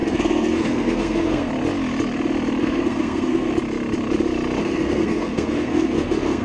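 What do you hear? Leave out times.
Dirt bike engine running continuously as the bike is ridden hard along a rough trail, its note wavering as the throttle changes.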